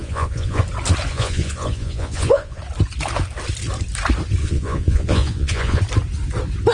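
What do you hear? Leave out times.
Hands splashing and sloshing in shallow muddy water while digging in mangrove mud, in many short irregular splashes, with a few brief voice-like calls now and then.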